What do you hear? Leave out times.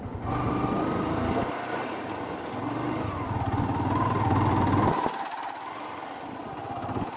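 Motorcycle engine heard from on the bike while riding, its pitch rising and falling with the throttle.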